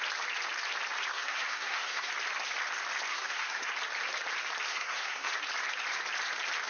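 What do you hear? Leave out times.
Theatre audience applauding at a curtain call: dense, steady clapping from a large crowd.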